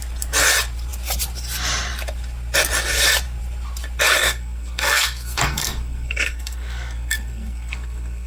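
Wooden craft stick scraped and rubbed along the edge of a small wooden birdhouse to tear away overhanging decoupage napkin: a series of short, irregular, quiet scraping strokes.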